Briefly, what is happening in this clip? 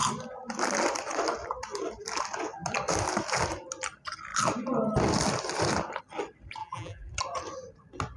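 A person crunching and chewing crisp fried snacks, with about five loud spells of a foil snack bag crinkling as it is handled.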